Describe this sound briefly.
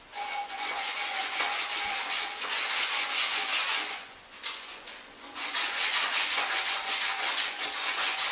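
Metal support rod being polished by hand, a strip drawn quickly back and forth around it: a steady rubbing scrub.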